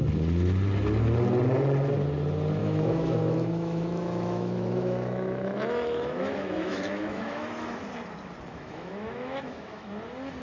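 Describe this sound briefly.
Two drift cars, one a Toyota Cressida, with engines revving up and down over and over as they slide in tandem.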